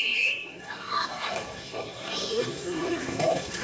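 Children and adults calling out and talking over each other, with a high held cry about the first half-second.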